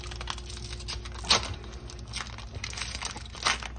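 Foil wrapper of a Yu-Gi-Oh! booster pack crinkling and tearing as it is pulled open by hand, with a stream of small crackles and two sharper ones about one and a half seconds in and near the end.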